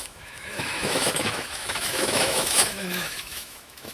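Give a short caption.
Wooden pallet boards being handled and shifted by hand, knocking and scraping against each other.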